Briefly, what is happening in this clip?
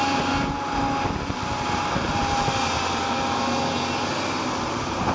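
Hydraulic excavator running and digging.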